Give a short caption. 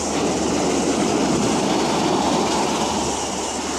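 Harbour waterfront ambience.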